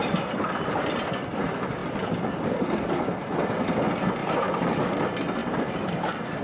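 Maroon British Rail Mark 1 passenger coaches rolling past close by. Their wheels make a steady rumble on the rails, with a few light clicks.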